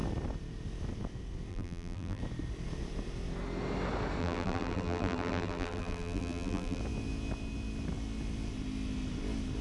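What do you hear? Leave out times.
Kawasaki Ninja 300's parallel-twin engine running while riding, its pitch falling and rising with throttle and gear changes, over a heavy low rumble of wind on the microphone.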